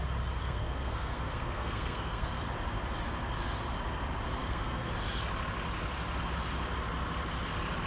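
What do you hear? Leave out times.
A heavy truck's diesel engine idling, a steady low rumble.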